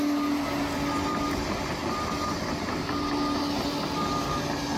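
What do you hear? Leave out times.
Liebherr 746 crawler dozer's diesel engine running steadily under work.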